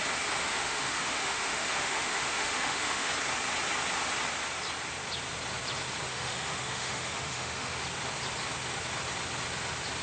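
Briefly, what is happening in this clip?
Kiha 35-series diesel railcars (Kiha 38 and Kiha 30) running at low speed, with a steady diesel engine hum.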